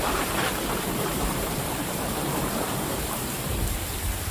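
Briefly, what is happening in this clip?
Heavy rain pouring steadily, with rolling thunder.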